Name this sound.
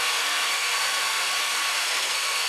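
air ratchet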